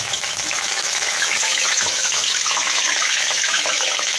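Fresh curry leaves sizzling in hot oil in a kadai, a steady dense hiss full of fine crackles as they deep-fry toward crisp.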